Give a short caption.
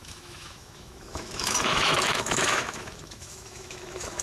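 Mountain bike going by on dirt singletrack: tyres rolling and scrabbling over packed dirt and roots, with the rapid ratcheting buzz of the rear freehub as the rider coasts.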